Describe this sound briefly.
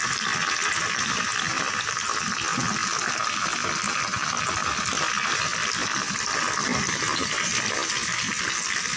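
Cubes of tofu frying in hot oil in a pan: a steady crackling sizzle.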